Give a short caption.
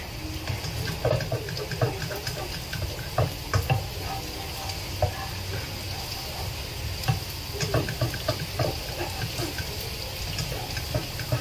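Chopped garlic sizzling in oil in a non-stick pan, stirred with a plastic spatula that scrapes and taps against the pan at irregular intervals.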